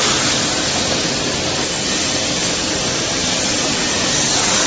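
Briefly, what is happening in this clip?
Steady noise of a wheel sorter running, its many small roller wheels spinning, with a faint steady hum underneath and a few brief brighter rustles.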